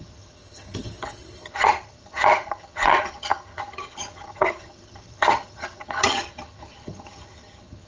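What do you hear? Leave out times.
Sliced bell peppers, garlic and spring onion being added to a cast iron skillet and stirred with a wooden spatula.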